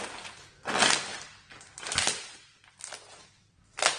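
Pink slime squeezed and kneaded by hand, giving about five short squelching pops as air pockets in it burst.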